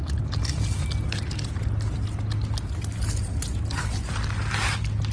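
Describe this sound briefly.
Stray cats eating at close range from a shared plate, lapping milk and chewing soft food with quick wet clicks and smacks.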